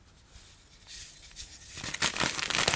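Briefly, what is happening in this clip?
Soft, crispy chalk blocks crumbling and being crushed by hand in a bowl of loose powder: irregular dry crunching and crackling with a soft sift of powder.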